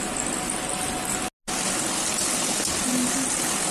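Stuffed dough pastries (gujiya) deep-frying in hot oil in an iron kadai: a steady sizzle, cut by a brief silent gap about one and a half seconds in.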